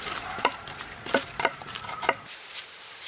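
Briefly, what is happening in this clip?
A large knife scraping the skin off a piece of ginger in short rasping strokes, with scattered small clicks.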